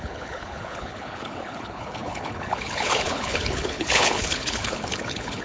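Shallow creek water trickling and splashing over rocks in a steady hiss with fine crackle, swelling louder briefly about three and again about three and a half seconds in.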